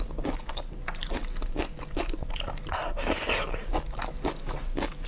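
Close-miked chewing of saucy noodles: many short wet mouth clicks and smacks, with one longer, louder slurp of noodles about three and a half seconds in.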